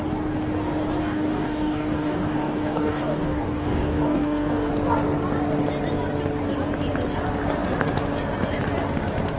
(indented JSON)
{
  "title": "frankfurt, fahrtor, construction work",
  "date": "2011-09-01 09:45:00",
  "description": "from noise to silence",
  "latitude": "50.11",
  "longitude": "8.68",
  "altitude": "105",
  "timezone": "Europe/Berlin"
}